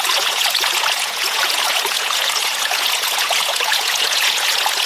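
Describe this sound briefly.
Mountain valley stream, water flowing and trickling over rocks in a steady, even rush.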